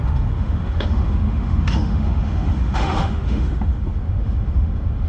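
Steady low rumble of street traffic. Over it come a few light clicks and one short clatter about three seconds in, as utensils and food are handled at a wooden chopping block.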